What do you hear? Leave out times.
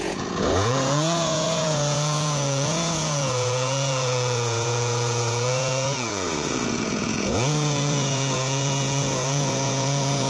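Stihl MS 460 two-stroke chainsaw cutting into the base of a thick jackfruit trunk.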